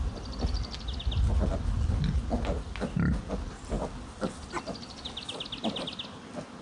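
Pigs grunting in a pen: short, scattered grunts, with the loudest one about three seconds in.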